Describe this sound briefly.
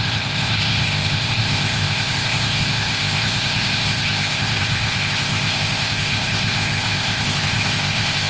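2013 Harley-Davidson Fat Bob's 103-cubic-inch V-twin idling steadily on its stock exhaust, shortly after a cold start.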